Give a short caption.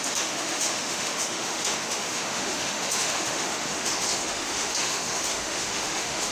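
Hailstorm: a steady downpour of hail and rain, with irregular sharp clicks of hailstones striking hard surfaces.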